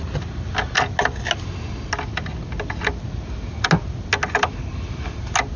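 A few irregular light metallic clicks and taps as a 10 mm closed-end wrench works the nut on a car battery terminal clamp to disconnect the battery. There is a small cluster about a second in and single clicks later on.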